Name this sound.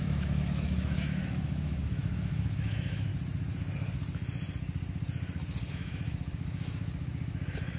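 cast net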